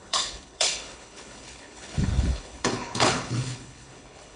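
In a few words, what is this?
light switch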